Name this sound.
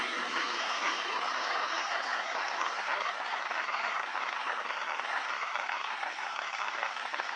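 rain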